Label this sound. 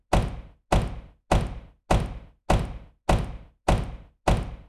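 car door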